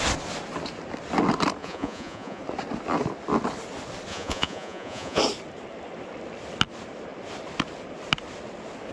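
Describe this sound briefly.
River water running steadily, with two spells of close rustling, knocks and clicks from a fishing pack, jacket and landing net being handled.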